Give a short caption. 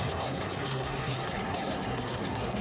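Aircraft piston engines idling on the ground, a steady, loud run with a dense crackle over it.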